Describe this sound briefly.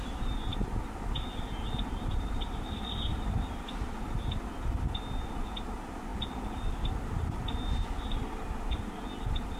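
Steady low rumbling background noise with a fluttering, wind-like buffeting, carried over a video call's audio.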